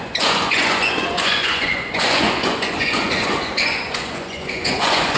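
Badminton rally: rackets striking a shuttlecock and players' footfalls on the court floor, sharp irregular knocks with short squeaks, in a large echoing hall with voices.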